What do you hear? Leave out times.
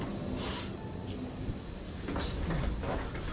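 A steady low rumble with faint voices.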